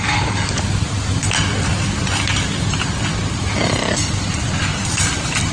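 Caged macaws making a short, rough call about four seconds in and a brief rasp near the start, with a few sharp clicks and a steady low hum.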